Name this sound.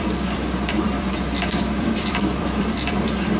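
clicks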